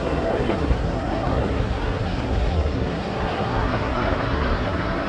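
Ocean surf washing onto a sandy beach, a steady noise with no distinct events, with wind rumbling on the microphone.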